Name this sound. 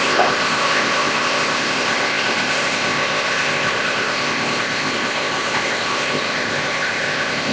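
heat gun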